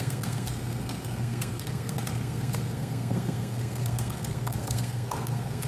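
Computer keyboard being typed on: a run of irregular keystrokes, over a steady low hum.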